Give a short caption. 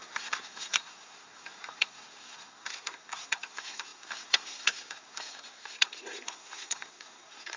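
Socket ratchet clicking in short irregular runs while a wheel lug nut is worked loose.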